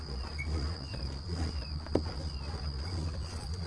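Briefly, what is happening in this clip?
American bison grazing right at the microphone, tearing and chewing grass in irregular crunching pulls, over a steady high insect trill.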